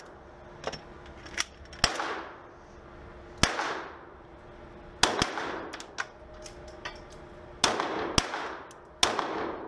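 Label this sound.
pistol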